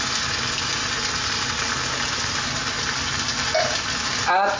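Sardines and their tomato sauce sizzling steadily in a hot frying pan of sautéed vegetables and water spinach as they are tipped in from the can. The sizzle gets louder right at the start.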